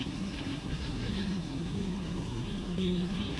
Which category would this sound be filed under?
Soundscapes > Nature